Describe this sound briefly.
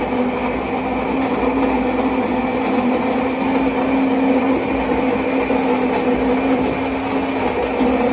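Philips EP5144/70 LatteGo bean-to-cup espresso machine grinding beans for a latte macchiato.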